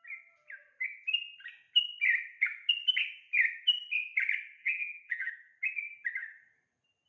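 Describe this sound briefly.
Female yellow-vented bulbul (trucukan) singing in three bouts of quick, bubbling, chattering notes.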